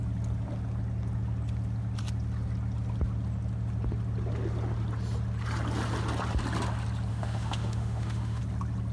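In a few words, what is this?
sea water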